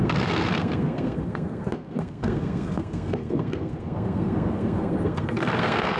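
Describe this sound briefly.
Aerial firework shells bursting in quick succession, a dozen or more sharp bangs.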